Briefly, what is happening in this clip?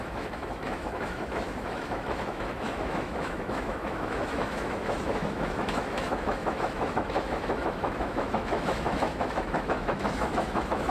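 JS class steam locomotive working a long train of loaded wagons.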